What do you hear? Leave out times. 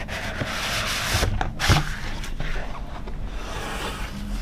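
Cardboard vinyl LP jacket and paper inner sleeve being handled, rubbing and sliding against each other and across a wooden tabletop in a series of scraping swishes, with a few sharp taps.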